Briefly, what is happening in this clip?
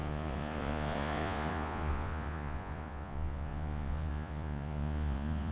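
Road traffic: cars passing one after another, about six in all, each swelling and fading away over a steady low rumble.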